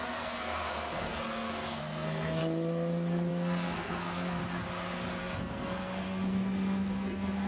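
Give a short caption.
Porsche 911 GT cars' flat-six engines driving past one after another under power, the engine note rising and falling with the revs and gear changes.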